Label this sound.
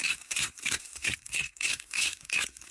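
digging tool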